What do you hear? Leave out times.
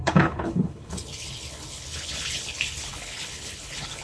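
Water running from a tap into a sink while peeled cassava pieces are rinsed under it by hand.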